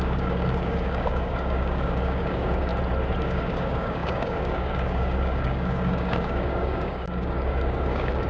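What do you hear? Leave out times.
A fishing boat's engine running steadily, a low, even drone with a constant tone over it.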